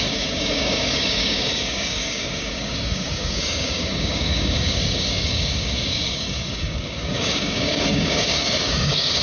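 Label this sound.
steam locomotive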